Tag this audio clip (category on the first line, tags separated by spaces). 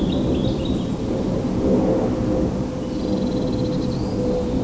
Soundscapes > Nature
soundscape phenological-recording weather-data alice-holt-forest raspberry-pi Dendrophone data-to-sound natural-soundscape